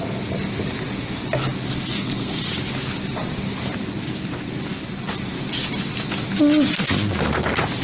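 Sheets of paper rustling and being shuffled at a pulpit, faint, with a soft knock about one and a half seconds in and louder rustling and clicks near the end.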